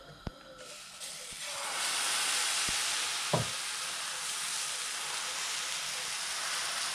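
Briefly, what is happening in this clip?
Crepe batter sizzling in a hot oiled frying pan.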